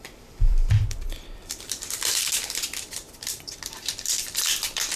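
A low thump with a sharp knock about a second in, then the foil wrapper of a Pokémon TCG booster pack being torn open and crinkled, a dense run of crackling from about two seconds in.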